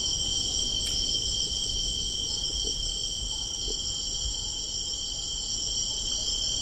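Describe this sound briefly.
A steady chorus of crickets chirring at night, with several unbroken high-pitched tones.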